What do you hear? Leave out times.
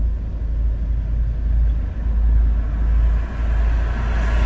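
Road traffic passing a stopped car.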